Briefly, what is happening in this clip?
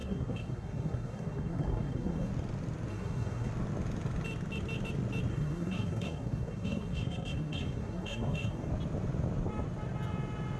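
Motorcycle engine and wind noise while riding at road speed in a group, with short high horn beeps.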